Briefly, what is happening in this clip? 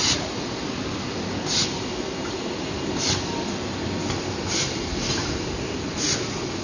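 Kitchen towel paper production line running steadily.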